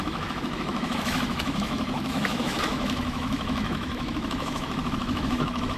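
Wind and water rushing around a moving fishing kayak on choppy sea, with a steady low mechanical hum underneath.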